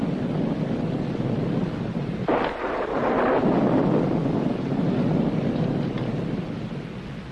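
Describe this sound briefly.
Thunder and rain from a 1940s film soundtrack. Four sudden thunderclaps.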